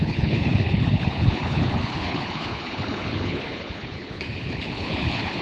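Sea surf washing steadily, with gusts of wind buffeting the microphone in low rumbles.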